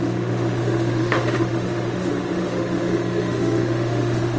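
Steady low electric motor hum, with a few faint snips of scissors trimming fabric batting.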